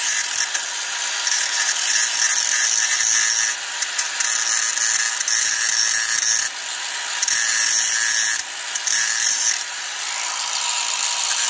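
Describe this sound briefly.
A few light clicks.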